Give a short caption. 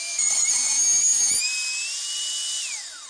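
Bosch Professional router running at high speed with a high whine that sags and recovers in pitch as it cuts through a wooden board.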